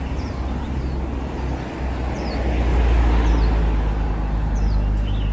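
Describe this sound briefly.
Street ambience.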